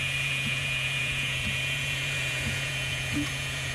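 3D printer running: a steady low hum with a steady high-pitched whine over it, and a few faint soft ticks.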